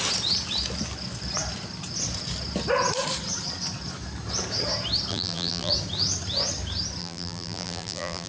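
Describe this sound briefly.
Garden sounds: a steady high insect whine throughout, and a bird chirping.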